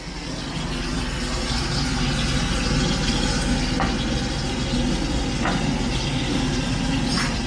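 Food frying in hot oil in a pan: a steady sizzle, with three short sharp clicks partway through.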